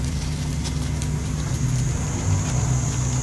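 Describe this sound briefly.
Steady low mechanical hum, like a motor or fan running, with a faint high whine over it and a few faint clicks.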